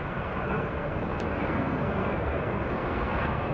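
Rolls-Royce Trent XWB turbofans of an Airbus A350-941 running loudly and steadily as the airliner moves along the runway.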